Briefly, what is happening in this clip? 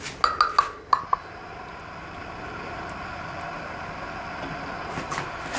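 A metal spoon clinking and scraping inside a small can of wet cat food as the food is knocked out onto a saucer.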